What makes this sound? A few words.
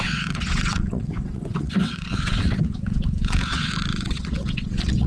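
water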